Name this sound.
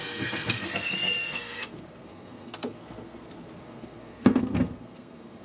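drill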